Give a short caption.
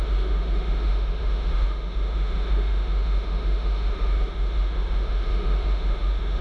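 Steady wind rumble on the microphone of a camera riding on a moving electric bicycle.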